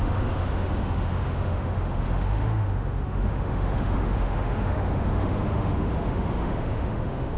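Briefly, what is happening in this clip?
City street ambience: a steady low rumble of traffic.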